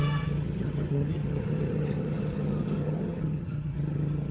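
Keeway CR152 motorcycle's single-cylinder engine running steadily while riding, its note dropping in pitch about three and a half seconds in. A brief high tone sounds right at the start.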